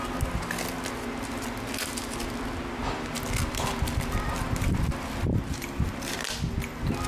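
Cellophane wrap crinkling as it is peeled off a paperback book, with a few sharp crackles, loudest about two seconds in and near the end, and soft handling thumps in between.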